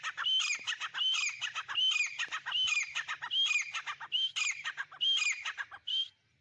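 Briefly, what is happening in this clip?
Grey francolin calling.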